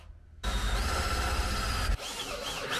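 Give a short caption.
A rainfall shower head running.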